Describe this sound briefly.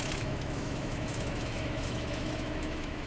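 Cabin noise of an express coach at highway speed: a steady engine and road drone with a faint steady hum, and many small rattles and jingles from loose fittings.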